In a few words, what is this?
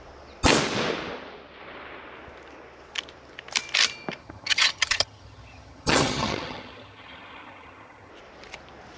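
rifle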